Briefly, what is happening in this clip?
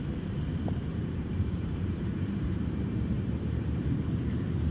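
Steady low rumble of outdoor background noise, with a few faint clicks.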